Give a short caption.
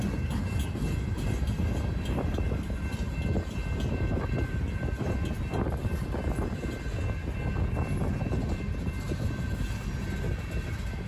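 Freight cars of a CSX manifest train rolling past close by: a steady rumble of steel wheels on rail with clicks and knocks as the wheels cross the joints, and a faint steady high whine over it.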